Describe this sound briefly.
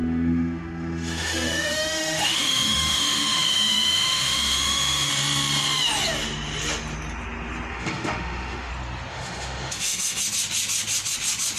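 Cordless drill boring a hole in a wooden board.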